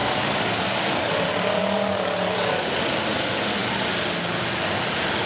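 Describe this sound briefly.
Demolition derby cars' unmuffled engines running and revving together in a steady loud din.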